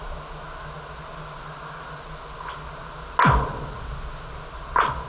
GJCR+HX Utena, Lietuva - Lake ice Andromeda
Utenos rajono savivaldybė, Utenos apskritis, Lietuva, January 2022